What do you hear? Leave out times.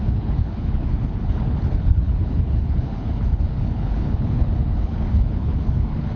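Fendt Vario 820 TMS tractor's six-cylinder diesel engine running steadily with a heavy low rumble.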